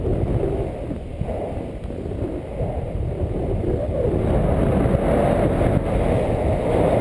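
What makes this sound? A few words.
wind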